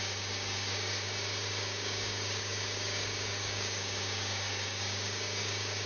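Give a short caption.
Saab 9-3 diesel engine running steadily at raised revs, about 2000 rpm, with its intake hose open while water-based carbon cleaner is sprayed into the intake ahead of the turbo: a decarbonising treatment for an exhaust gas recirculation (EGR) fault.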